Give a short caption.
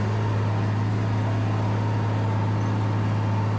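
International Harvester 1466 tractor's turbocharged six-cylinder diesel running steadily under load while pulling a moldboard plow, heard from inside its open-windowed cab. The engine note shifts slightly a few times.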